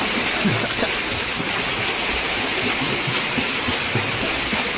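Swimmers' strokes churning the water of a swimming pool: a steady hiss of splashing that cuts off abruptly near the end.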